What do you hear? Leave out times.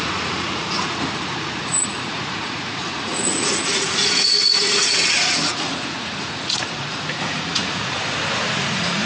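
Tow truck's engine running as it reverses slowly, towing a sedan on its wheel lift, swelling in loudness a few times.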